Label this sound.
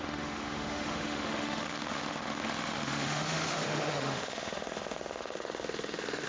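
rally car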